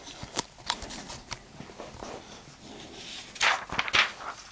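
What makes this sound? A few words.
page turning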